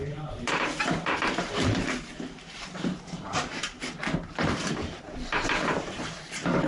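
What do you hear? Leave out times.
Irregular metallic clicks and clinks as a bicycle front wheel is fitted back into the fork, the axle and fittings knocking against the dropouts.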